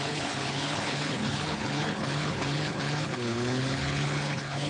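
Car engine held at high revs during a burnout, its pitch wavering with a dip and rise about three and a half seconds in, over the steady hiss and screech of spinning rear tyres.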